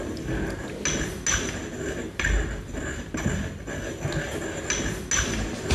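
Ceramic pestle grinding potassium permanganate crystals in a ceramic mortar: a gritty scrape with irregular sharp clinks of the pestle against the bowl.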